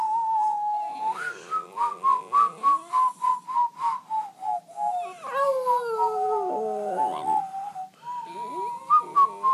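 West Highland white terrier howling: a long high note, then a run of short wavering notes about three or four a second, notes sliding down in pitch near the middle, and a steady high note again near the end.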